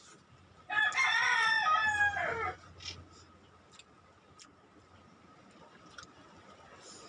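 A rooster crowing once, starting about half a second in and lasting about two seconds, its pitch dropping at the end.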